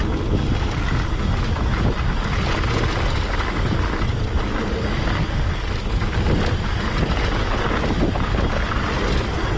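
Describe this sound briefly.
Mountain bike ride on a wet trail: wind buffeting a chest-mounted camera's microphone over tyres rolling on the dirt, with scattered knocks and rattles from the bike over bumps.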